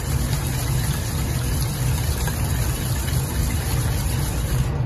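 Wire balloon whisk beating a thin liquid mixture of egg, milk and cream in a stainless steel bowl, a steady continuous whisking.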